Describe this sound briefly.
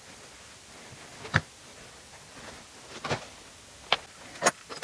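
Scattered light metallic clicks and taps of small parts being handled and fitted into an aluminium two-stroke engine crankcase.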